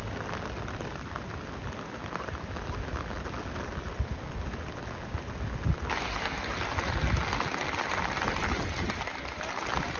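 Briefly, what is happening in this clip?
Rain falling steadily, a hiss of raindrops with low rumbles at times; the sound changes abruptly several times.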